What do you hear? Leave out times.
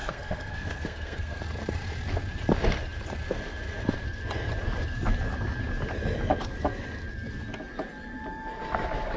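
Nukeproof Megawatt electric mountain bike ridden down a rough dirt trail: tyres, chain and suspension rattling, with knocks over roots and rocks.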